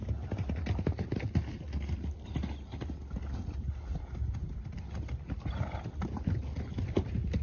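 Horses' hooves thudding and scuffing on damp dirt as the herd trots and plays, many irregular hoofbeats. There are brief horse calls about five and a half seconds in and again at the very end.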